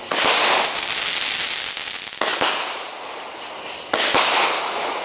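Multi-shot consumer firework ("Party Time") firing flaming balls and reports. Three times, about two seconds apart, a pair of sharp bangs comes in quick succession, each followed by a fading hiss.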